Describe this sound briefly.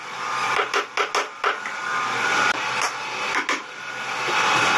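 A small hammer tapping nails through an aluminium sliding-glass door track into a cabinet base, in quick runs of two to four sharp taps with pauses between.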